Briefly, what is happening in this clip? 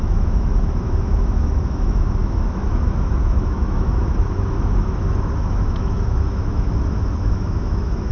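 A cat eating wet food from a metal dish, with a few faint clicks, over a steady low outdoor rumble.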